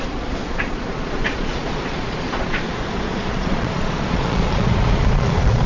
room, Novigrad, Croatia - wind instrument
room as wind instrument, with my soft contribution while opening/closing the doors, steps and thunder
12 September 2012